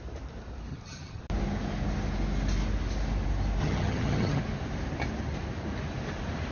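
City street traffic: a steady low rumble of passing cars and engines, starting abruptly about one and a half seconds in after a quieter stretch of outdoor ambience.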